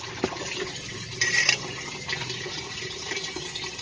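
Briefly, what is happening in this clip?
Water running and splashing, with a few light clinks of dishes.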